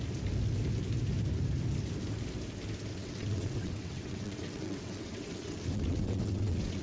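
Heavy downpour hissing steadily, with thunder rumbling low underneath; the rumble eases through the middle and swells again near the end.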